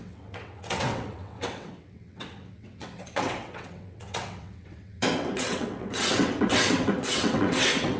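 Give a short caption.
Ratcheting wrench running nuts down onto the mounting bolts.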